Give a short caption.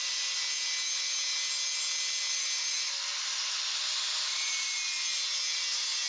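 Angle grinder grinding a flat spot into a 9/16-inch steel rod held in a vise: a steady, loud grinding hiss over the motor's even whine.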